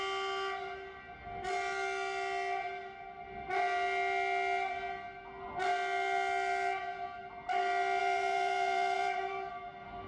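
Electric multiple unit's horn sounding a long blast again and again, about every two seconds, in a loud repeated series of Rp1 signals that came from an onboard system failure needing a computer reset.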